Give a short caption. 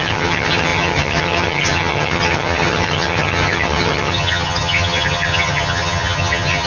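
Aquarium water trickling steadily, with small drips and splashes at the surface, over a low steady hum.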